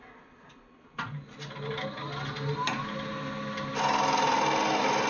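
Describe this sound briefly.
A few faint clicks.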